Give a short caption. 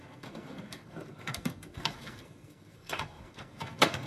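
Power-supply cables being handled and pushed into place inside a steel desktop tower case: rustling and scraping of the wire bundles, with scattered clicks and metallic clinks against the chassis.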